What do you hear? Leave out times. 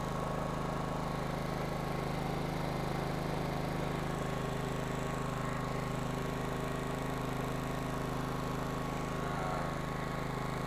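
Kohler Command 15 air-cooled engine running at a steady speed.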